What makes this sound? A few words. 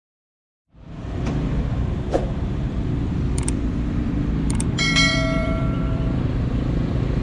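engine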